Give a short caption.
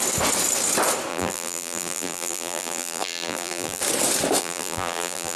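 A cat and kittens scampering and pouncing on carpet in play: irregular soft thumps and taps of paws.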